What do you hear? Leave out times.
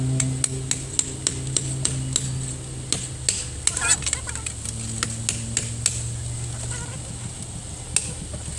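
Husqvarna chainsaw dropping from cutting speed to a steady idle that fades out, while the cut trunk of a dead hybrid poplar gives a string of sharp cracks and pops.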